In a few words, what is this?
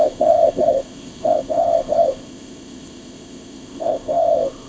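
spotted dove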